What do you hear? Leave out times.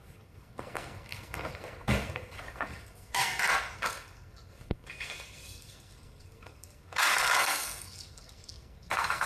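Small hard plastic toy pieces clattering and clinking as they are handled, taken out of a plastic pouch and set onto a plastic pegboard base, in irregular bursts with a few louder rattles.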